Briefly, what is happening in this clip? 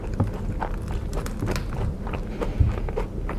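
Close-miked eating sounds of fried ice cream with Nutella and whipped cream: biting and chewing with many small wet mouth clicks and smacks, and wooden fork and spoon working through the soft dessert.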